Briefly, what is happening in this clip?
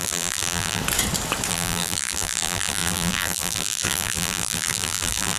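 Wood fire crackling inside a steel washing-machine-drum fire pit.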